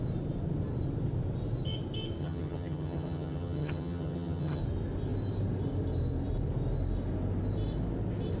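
Steady low rumble of a taxi's engine and road noise, heard from inside the cabin, with short horn beeps from the surrounding motorbike traffic, a cluster of them about two seconds in.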